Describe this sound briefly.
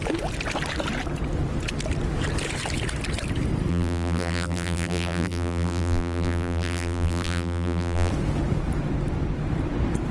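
Steady low rumble of wind on the microphone under a constant low hum, with bursts of crackling noise through the first two-thirds.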